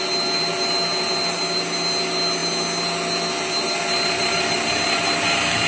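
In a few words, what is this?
drill press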